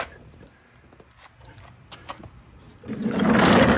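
A walk-behind lawn mower being tipped up onto its side on concrete: a few light knocks, then about three seconds in a loud scraping rush lasting just over a second as the deck and wheels drag and grind on the concrete.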